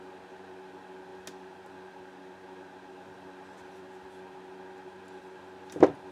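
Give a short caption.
Steady background hum with a couple of faint ticks of small metal pistol parts being handled.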